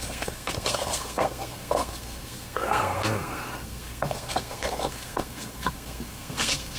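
Cardboard trading cards being handled and sorted on a table: scattered light taps, flicks and paper rustles, with a brief murmured voice about two and a half seconds in.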